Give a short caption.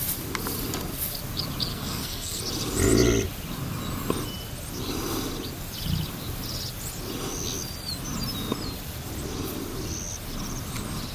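An American bison grazing, heard faintly.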